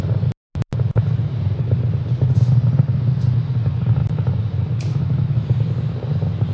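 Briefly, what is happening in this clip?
Falcon 9 rocket engines heard from the ground as a steady low rumble during ascent.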